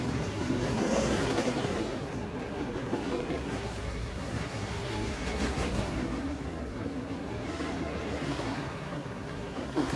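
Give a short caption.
CN freight train rolling past: a steady rumble of steel wheels on rail with clickety-clack as the wheels cross rail joints.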